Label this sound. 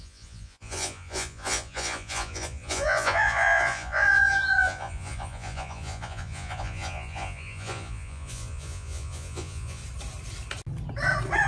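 rooster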